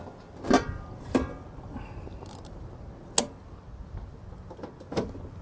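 Clanks and clicks from an RV campground power pedestal as it is handled. Two ringing metallic clanks come about a second in, a loud sharp click comes a little past the middle, and a smaller click comes near the end.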